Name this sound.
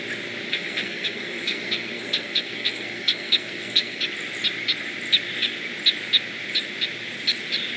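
heron chicks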